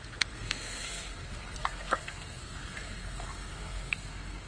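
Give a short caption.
Snails cooking in a wicker basket over an open wood fire.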